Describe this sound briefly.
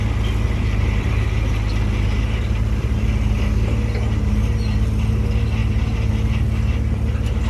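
Diesel engine of a 5-ton dump truck running steadily while its hydraulic hoist raises the tipper bed to dump a load of soil.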